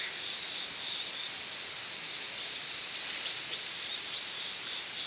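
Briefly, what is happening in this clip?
Crickets chirping in a dense, steady high-pitched chorus.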